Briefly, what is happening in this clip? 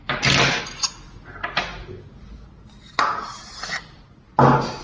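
Handling noise of a printer media roller being assembled: a steel shaft and black plastic end caps clicking, scraping and knocking against each other and the wooden desk in irregular bursts.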